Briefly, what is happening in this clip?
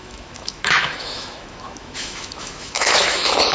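Close-miked mouth sounds of a person eating soupy instant noodles and fish balls with a spoon: irregular bites, chewing and crunching.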